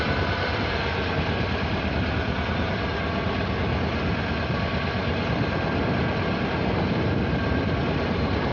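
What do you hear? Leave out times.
Small wooden ferry boat's engine running steadily while the boat is under way, mixed with the rush of water.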